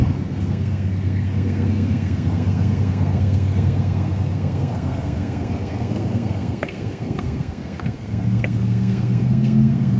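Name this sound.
engine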